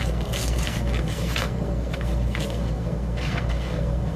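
Cardboard and paper rustling and sliding as a vinyl LP jacket is handled and its printed paper inner sleeve drawn out: several short scrapes over a steady low hum.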